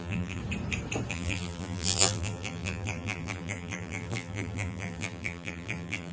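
Small white dog whimpering in a run of short, high squeaks, about three or four a second, with one louder sharp sound about two seconds in.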